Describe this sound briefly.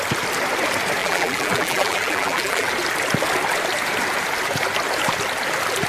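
Muddy storm runoff from heavy rain rushing steadily across a dirt track in a shallow sheet.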